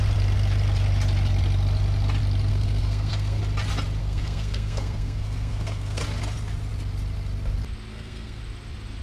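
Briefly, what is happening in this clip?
1948 Ford 8N tractor's four-cylinder flathead engine running steadily as it pulls the back blade.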